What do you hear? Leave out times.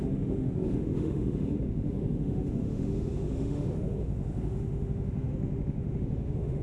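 Yamaha Lagenda 115ZR moped engine running under way through traffic, its revs rising and falling repeatedly as it pulls away and slows.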